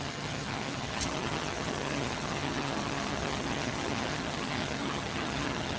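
Steady rush of running water with a faint low steady tone under it.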